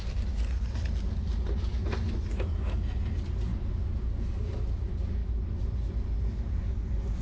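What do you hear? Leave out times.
Steady low rumble of a moving passenger train, heard from inside a sleeper coach, with a few faint knocks and rattles on top.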